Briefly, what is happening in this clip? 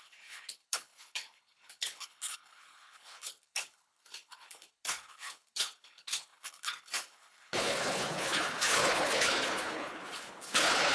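A fingerboard clacking and rolling on a tabletop and a wooden ramp: a quick run of sharp clicks and knocks with short rolls between them.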